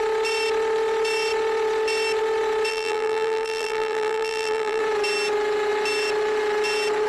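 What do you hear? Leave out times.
7-inch FPV quadcopter's Emax Eco 2807 1300kv motors and propellers on 6S, whining steadily in cruise as picked up by the camera on the frame.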